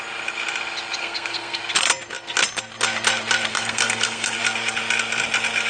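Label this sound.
telehandler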